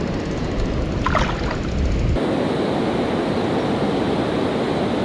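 Wind rumbling on the microphone over water. About two seconds in, it gives way to a steady, even wash of waves.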